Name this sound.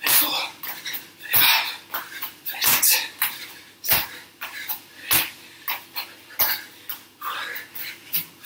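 footsteps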